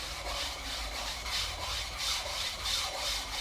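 A hand polishing stone rubbed back and forth along a short track speed skate blade clamped in a sharpening jig, stone scraping on steel in even strokes about three a second: the polishing stage that follows the sharpening.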